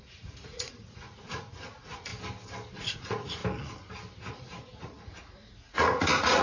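Flat-blade screwdriver turning and scraping in the screws of a generator fuel-tank gauge, a run of small scrapes and clicks, with a louder rasping noise lasting under a second near the end.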